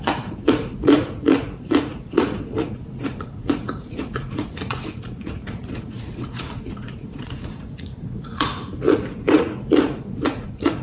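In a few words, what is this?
carrot chewing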